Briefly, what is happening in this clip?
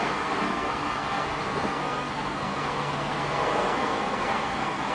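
Running noise inside a JR 209 series 2100-subseries electric train, recorded in a motor car: a steady rumble of wheels on rail mixed with the hum of the MT68 traction motors.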